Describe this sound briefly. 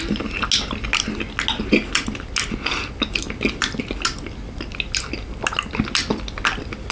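A person chewing a spoonful of ground-meat soup with the mouth close to the microphone: many small, irregular wet mouth clicks and smacks.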